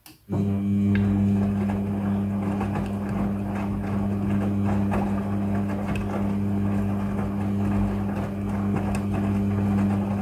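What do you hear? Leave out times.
Front-loading washing machine drum turning during the wash: a click as the motor starts.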